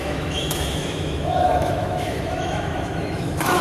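Badminton rackets striking a shuttlecock during a rally in a large, echoing sports hall: a sharp hit under a second in and another near the end.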